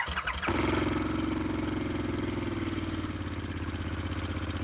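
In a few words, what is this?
motorcycle engine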